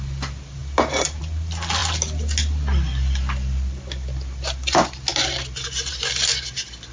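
Handling noises: rustling and a few sharp clicks and knocks, the loudest click about five seconds in, over a low steady hum.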